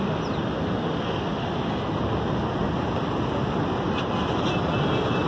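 Steady rushing roar of floodwater pouring through the opened spillway gates of Srisailam Dam.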